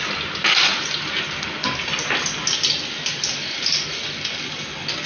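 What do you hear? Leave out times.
Samosas deep-frying in hot oil in a kadai, with a light crackle and small ticks throughout. A metal spoon clatters and scrapes against the pan as the fried samosas are lifted out.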